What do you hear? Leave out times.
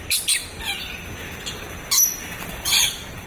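Rainbow lorikeets calling close by: many short, shrill squawks at irregular intervals, sometimes several in quick succession.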